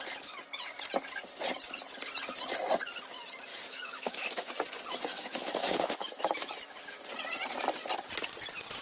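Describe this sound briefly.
Aluminium foil being pulled off the roll, torn and crinkled as sheets are spread out, a dense crackling rustle full of sharp clicks.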